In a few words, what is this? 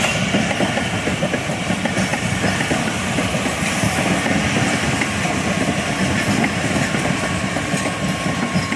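train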